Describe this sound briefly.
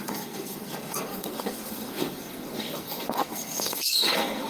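Rainbow lorikeets calling: several short, shrill screeches mixed with runs of fast, warbling trilled chirps.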